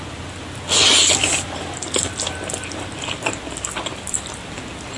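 A person slurping a forkful of spicy noodles in one loud, hissy pull about a second in, then chewing with soft, wet mouth clicks.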